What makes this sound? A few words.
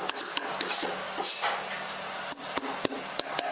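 hammer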